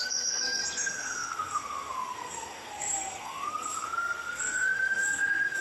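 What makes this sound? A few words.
siren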